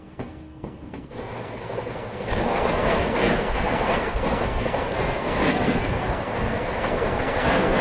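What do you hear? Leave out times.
Moving passenger express train: wheels clicking over the rail joints.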